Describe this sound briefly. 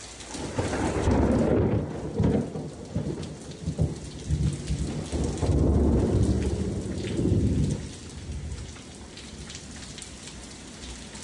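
Steady rain falling on a wet pool deck and pool.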